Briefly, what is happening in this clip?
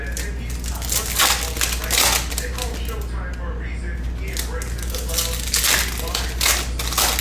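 Foil trading-card pack wrappers being torn open and crinkled by hand.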